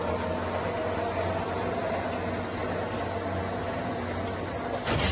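Steel-plate embossing and straightening line running, its rollers working 3 mm steel plate with a steady machine hum and low motor tones. About four and a half seconds in comes a single loud metallic bang, and the running noise is quieter afterwards.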